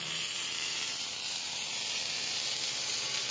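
Electric arc welding on steel tubing: a steady, loud crackling hiss of the arc that cuts off abruptly near the end as the welder stops the bead.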